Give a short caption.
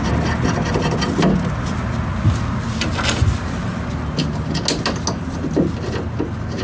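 A small metal bracket is handled and fitted against a steel dash frame by gloved hands, making irregular clicks, knocks and scraping.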